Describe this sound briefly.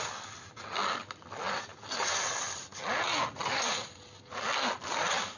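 Plastic toy car's wheels rolling and scraping on a hard floor as it is pushed by hand: first in quick back-and-forth strokes.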